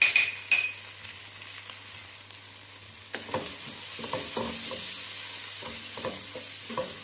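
Chopped tomato, onion, herbs and spices sizzling in a non-stick frying pan. Two short ringing clinks come near the start; from about two and a half seconds in, a wooden spatula scrapes and stirs the mixture in repeated strokes while the sizzle grows louder.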